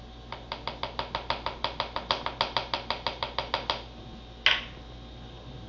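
A plastic scoop tapped rapidly against the rim of a plastic mixing container to knock its contents into the soap batter, about seven light taps a second for three seconds. One sharper click follows near the end.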